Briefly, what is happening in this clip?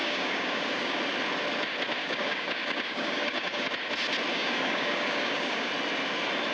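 Shortwave static from a Tecsun PL-880 radio's speaker as it is tuned up through the 7 MHz band.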